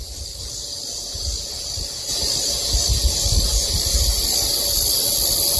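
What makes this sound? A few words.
cricket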